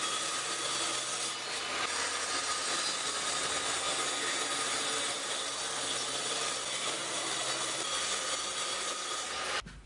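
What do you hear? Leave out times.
Irregular wooden knocks and clatter as pieces are handled.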